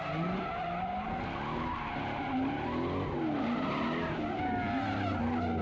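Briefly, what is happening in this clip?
Chevrolet Corvette's V8 drifting: the engine revs rise and fall again and again as the throttle is worked, over a steady squeal of sliding tyres.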